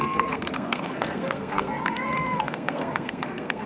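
Voices shouting across an outdoor soccer field, with two long drawn-out calls, one at the start and one about two seconds in, over scattered sharp clicks.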